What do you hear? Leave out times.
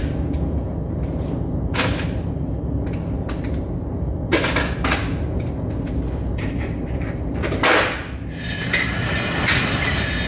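Scattered sharp knocks and clicks, a handful of louder ones among many small ones, over a steady low rumble.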